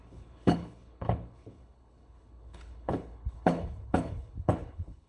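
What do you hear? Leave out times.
A serving spoon knocking against a pot and a plate as shredded beef in red chile is spooned onto a flour tortilla: a string of sharp knocks.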